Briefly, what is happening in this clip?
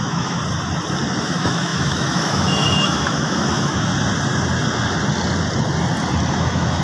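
Steady road traffic noise, an even rumble and hiss of passing vehicles, with a few brief high tones here and there.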